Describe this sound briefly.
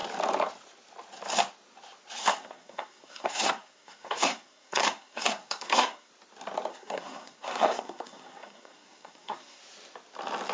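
Plastic toy truck's chunky tyres rolling and rubbing on a hard tabletop as it is pushed back and forth by hand, in short irregular scraping strokes.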